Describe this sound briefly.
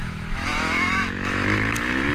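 Motocross dirt bike engines revving up and down, the pitch sweeping repeatedly as they accelerate and ease off, often overlapping.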